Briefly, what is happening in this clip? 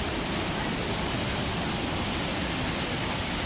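Steady roar of Niagara Falls: a dense, even rush of falling and churning water.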